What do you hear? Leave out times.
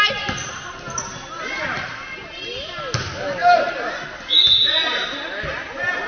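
A basketball bouncing repeatedly on a gym's hardwood floor as children dribble and run up the court, with scattered voices of players and spectators echoing in the hall.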